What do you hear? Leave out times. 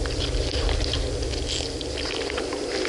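Hands crushing and squeezing pomegranates.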